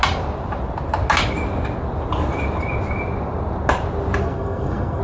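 Several sharp clicks and taps of the plastic Lexus GX470 door lock actuator housing and a screwdriver being handled, with the loudest click about a second in.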